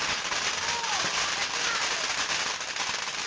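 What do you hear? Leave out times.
A Judas' belt, a long string of small firecrackers, going off in a rapid, unbroken crackle of bangs.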